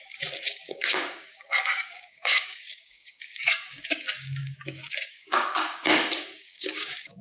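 Plastic spatulas scraping and chopping ice cream and crushed sandwich cookies on the frozen pan of a Chef'n Sweet Spot ice cream maker. The strokes come in short, irregular scrapes, the loudest a little over halfway in.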